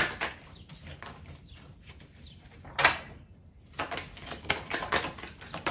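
A deck of tarot cards being shuffled by hand: quick runs of papery card flicks. A flurry at the start, one sharp snap about three seconds in, then a dense run of flicks for the last couple of seconds.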